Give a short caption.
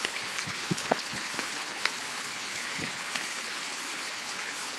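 Rain pattering steadily on rainforest foliage, with many scattered individual drops ticking throughout.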